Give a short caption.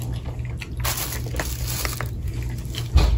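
Close-up chewing and mouth sounds of a person eating fried rice, with a metal spoon scraping and clicking against a plastic takeout tray in short bursts.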